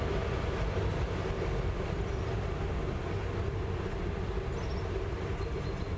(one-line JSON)
{"title": "ESAD.CR - PIAPLACE1", "date": "2014-02-26 17:16:00", "description": "Recorded in exterior with ZoomH4, in stereo (x/y) close to air/ventilation thing. Use of headphones advised.", "latitude": "39.39", "longitude": "-9.14", "timezone": "Europe/Lisbon"}